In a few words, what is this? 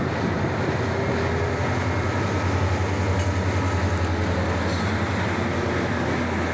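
freight train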